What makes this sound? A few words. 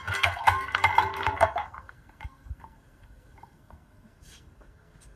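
glass and spoon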